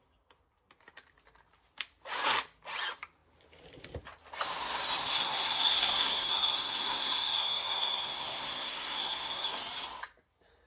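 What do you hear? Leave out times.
Cordless drill with a cleaning attachment run against the steel floor pan of a Rover SD1, cleaning it up ready for welding.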